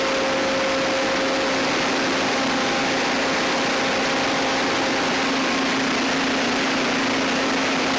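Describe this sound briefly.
Diesel generator set running at a steady speed: a loud, even roar with a steady hum through it.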